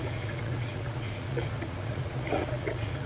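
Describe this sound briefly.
Water lapping and splashing against a kayak hull, with scattered short knocks and clicks over a steady low hum.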